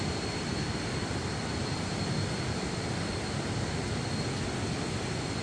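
Steady rush of falling water from a waterfall, with a thin, steady high whine over it.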